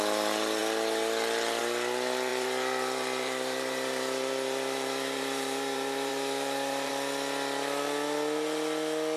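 Portable fire pump's petrol engine running flat out, pumping water through the hoses at high revs. It holds a steady pitch and lifts slightly near the end.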